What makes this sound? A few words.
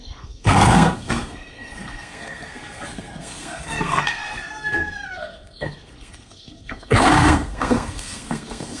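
horse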